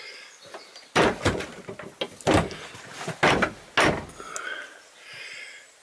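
Wooden door of an outside toilet shed being shut and its metal latch worked: about five loud knocks and bangs over three seconds.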